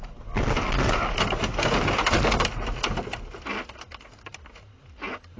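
A loud, crackling crash starting suddenly about half a second in, with crunching and clattering for about two seconds and then scattered clicks as it dies away: the impact of a car collision.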